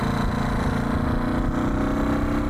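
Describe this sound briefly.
1970 Honda CB350's air-cooled parallel-twin engine running on the road.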